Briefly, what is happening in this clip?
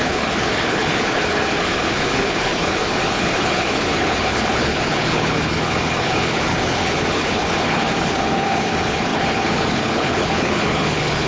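Inside a 2011 Orion VII hybrid city bus under way: steady running and road noise.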